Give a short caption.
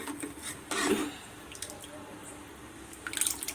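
Steel ladle stirring thin lentil sambar in a metal pan: liquid sloshing and dripping, with scattered clinks and knocks of the ladle against the pan.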